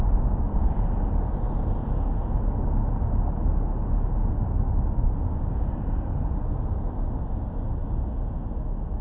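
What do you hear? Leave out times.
A car being driven, with steady road and engine noise.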